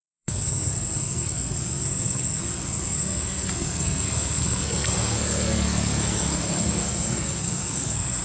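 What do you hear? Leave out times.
Steady outdoor background noise.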